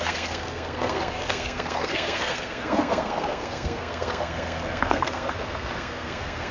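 Water rushing and splashing around a kayak and its paddle on a moving river, with scattered short splashes of the paddle and a low rumble of wind on the microphone.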